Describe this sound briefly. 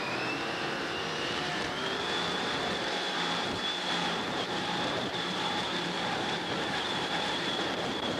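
454 Chevy big-block V8 with open Bassett headers, driving a wooden flatbottom drag boat through a V-drive at speed.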